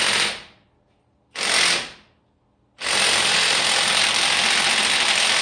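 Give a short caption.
Cordless impact wrench hammering in six bursts.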